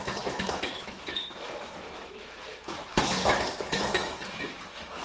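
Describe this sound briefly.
Boxing gloves punching a hanging Leone heavy bag in combinations, with the bag clattering on its mount.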